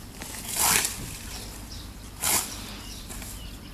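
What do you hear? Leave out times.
Hand scythe mowing tall, fresh green ryegrass.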